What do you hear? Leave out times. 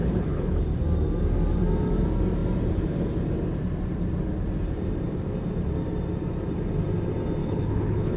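Scania K94IB coach's engine and ZF automatic gearbox running steadily under way, heard from inside the passenger cabin.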